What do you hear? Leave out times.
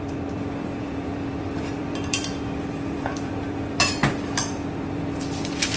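A wire whisk and stainless steel bowl clinking against a metal mesh sieve while flour is sifted.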